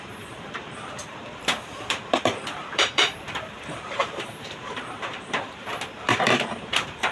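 Dishes and utensils clinking and knocking as they are handled at a kitchen counter, in an irregular run of sharp knocks, the loudest about two and a half and six and a half seconds in.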